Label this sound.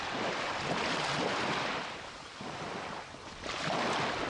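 ocean waves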